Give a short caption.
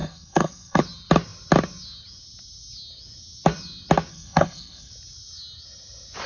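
Metal fence staples being hammered into a wooden fence post to hold barbed wire.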